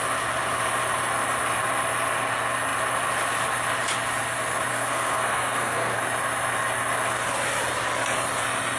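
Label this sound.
torch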